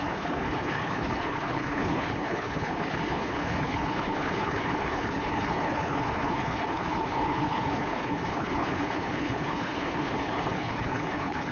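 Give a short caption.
Running sound heard inside an Odakyu 8000 series field-chopper electric motor car (Deha 8205) travelling at speed: a steady rumble of wheels on rail and the traction gear. A faint high tone fades in and out over it.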